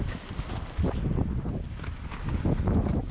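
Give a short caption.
Strong, gusty wind buffeting the microphone.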